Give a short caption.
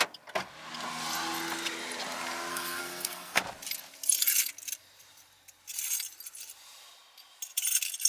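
Street noise.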